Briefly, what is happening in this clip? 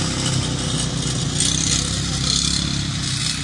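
Small ATV (quad bike) engines running steadily in a low drone as the quads circle a grass track.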